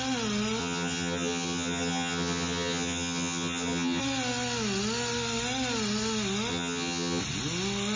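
Die grinder spinning a cotton buffing wheel loaded with jeweler's rouge against the steel face of a body hammer, polishing it toward a mirror finish. A steady hiss under a whine that sags and recovers as the wheel is pressed on and eased off, dipping deepest about seven seconds in.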